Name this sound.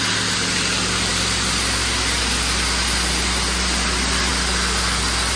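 floor cleaning machine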